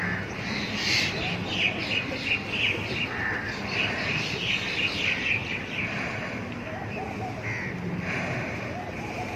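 Several birds calling in quick, short calls, busiest over the first six seconds and fainter after.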